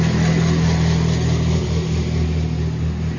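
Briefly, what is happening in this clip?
Two coupled Class 165 Networker diesel multiple units pulling away, their underfloor Perkins diesel engines running under power with a steady low drone as the carriages pass close by.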